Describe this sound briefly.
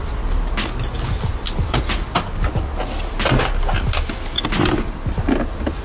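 Scattered sharp plastic clicks and knocks as the airbox cover on a BMW 335d's engine is unclipped and handled, over a low steady rumble.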